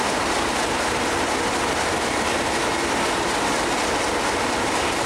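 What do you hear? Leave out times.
British Rail Class 37 diesel locomotives' English Electric V12 engines running steadily, a dense, even drone with a few faint held tones through it.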